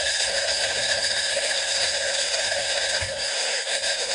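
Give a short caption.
Modified Jensen 20G model steam engine running steadily off a copper boiler, an even continuous sound with no separate beats.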